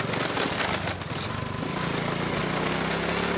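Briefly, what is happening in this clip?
Motorbike engine running while riding along a bumpy dirt track, under a steady rushing noise.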